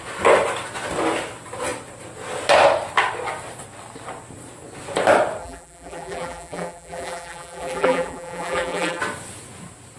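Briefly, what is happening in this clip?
Plastic stormtrooper leg armor piece handled and pulled onto a leg: scattered knocks, rubs and rustles.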